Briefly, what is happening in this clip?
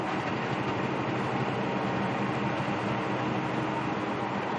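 Semi truck's diesel engine and tyres running at highway speed, heard as a steady drone inside the cab.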